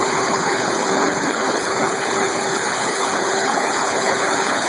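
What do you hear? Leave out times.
Steady din of a sawmill head rig's machinery running, with a constant hum under it and a few brief clatters of the carriage and log handling.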